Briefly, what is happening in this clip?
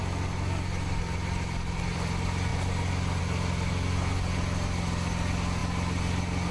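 Lamborghini Veneno's V12 engine idling steadily.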